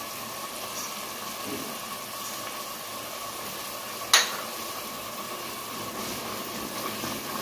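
Yogurt-and-onion masala simmering and sizzling in a pot, with one sharp knock a little past halfway and a spoon stirring it near the end.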